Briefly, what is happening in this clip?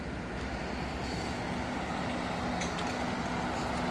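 Steady outdoor rushing noise with a faint low hum, slowly growing louder, and a few light clicks.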